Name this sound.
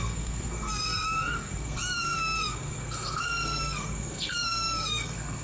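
kitten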